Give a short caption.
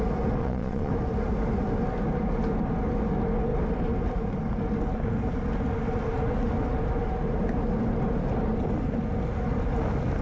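Loud, steady wind rush on the microphone of a camera riding on a racing bicycle at speed, with a constant hum underneath.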